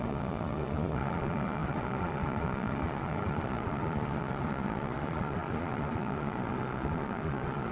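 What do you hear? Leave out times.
Honda Step WGN e:HEV (i-MMD) hybrid drivetrain heard from the engine bay. The electric drive motor's whine rises as the van pulls away.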